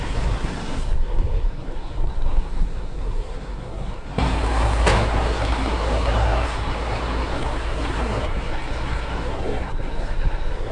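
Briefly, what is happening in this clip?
Indistinct voices and chatter over a low, steady rumble.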